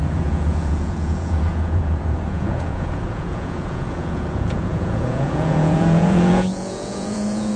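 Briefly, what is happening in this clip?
Car engine and road noise heard from inside a moving car on a winding road.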